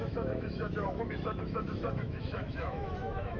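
Busy street-market ambience: several people talking nearby, overlapping, over a steady low rumble of traffic.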